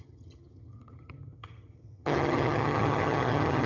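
Electric countertop blender switched on a little over two seconds in and running steadily at full speed, blending strawberries and milk in its plastic jar. Before it starts, only faint clicks and the trickle of milk being poured into the jar.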